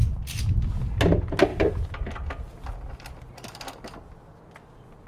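3/8-inch-drive ratchet with a 14mm socket clicking and clanking against a tight engine-oil sump plug as it is worked loose: a run of irregular sharp clicks that stops about three and a half seconds in.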